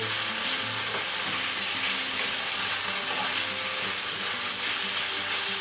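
Chopped tomato, onion and garlic sizzling steadily in oil in a frying pan while being stirred with a spoon, with a few light scrapes and clicks of the spoon against the pan.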